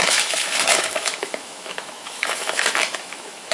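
Clear plastic bags of resin model-kit parts crinkling as they are handled, loudest in the first half-second, then in short scattered crinkles.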